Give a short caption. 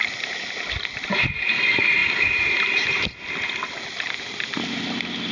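Water sloshing and gurgling around a camera held underwater, with scattered clicks and crackles and a few brief dropouts.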